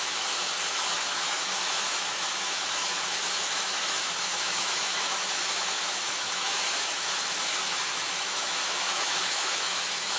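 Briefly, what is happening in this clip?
Welding arc of a torque converter welding machine running a continuous weld on a converter: a loud, steady hiss with no breaks, over a steady low hum.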